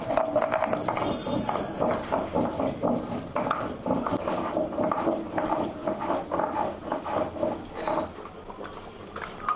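Stone roller scraping and knocking on a sil-batta grinding stone, crushing cinnamon and cardamom in quick repeated strokes.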